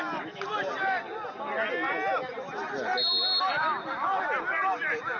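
Several voices talking and calling out over one another on the sideline of a lacrosse game. About three and a half seconds in, a referee's whistle gives one short, high blast.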